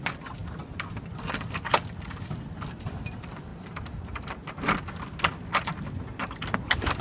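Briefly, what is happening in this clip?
A bunch of keys jangling with scattered sharp metallic clicks, as keys are worked in a front door's deadbolt and knob lock.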